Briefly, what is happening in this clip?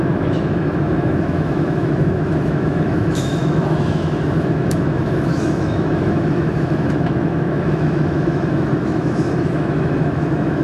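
Steady mechanical hum of running machinery.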